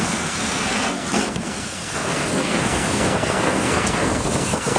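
Loud, steady rushing noise of a fire hose water jet and a large building fire burning, with a short dip in level about one and a half to two seconds in.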